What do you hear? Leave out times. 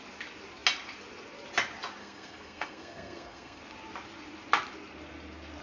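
Stainless-steel ladle stirring a thick simmering vegetable gravy in a non-stick kadai: about ten irregular sharp clinks of the ladle against the pan over a steady low sizzle of the cooking masala.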